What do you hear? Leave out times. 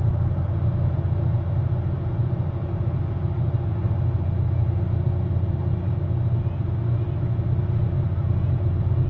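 A steady low rumble with a constant hum runs throughout.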